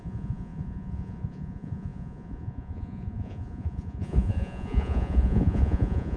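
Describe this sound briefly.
Subway train standing at a station with a steady electrical hum.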